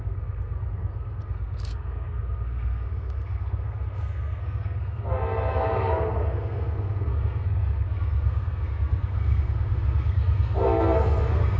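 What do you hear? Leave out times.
Norfolk Southern diesel locomotive approaching with a low engine rumble, sounding its horn in four blasts (long, long, short, long), the signal for a grade crossing.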